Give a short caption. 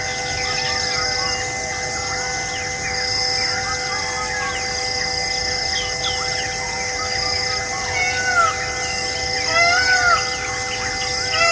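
Forest ambience.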